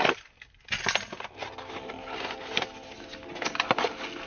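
A small cardboard parts box being torn open: packing tape and cardboard snap sharply a few times near the start, then crackle and rustle as the flaps and paper packing are pulled apart.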